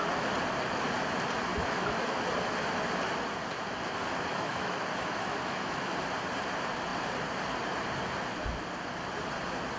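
Steady rushing background noise at a football ground, with a faint murmur of voices in it.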